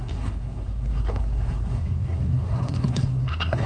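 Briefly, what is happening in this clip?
Baby conure nibbling at the metal prongs of a massage tool with its beak.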